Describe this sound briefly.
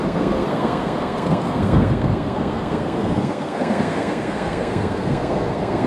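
Wind and sea waves, with wind buffeting the microphone as a steady rushing noise.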